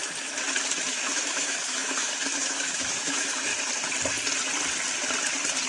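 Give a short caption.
Water gushing from a plastic pipe into a plastic bucket and overflowing onto wet concrete: a steady splashing rush. A few dull low bumps sound now and then.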